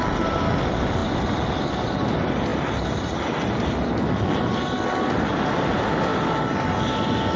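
Handheld gas torch burning, a loud steady hiss of gas and flame as it plays over a plastic phone charger.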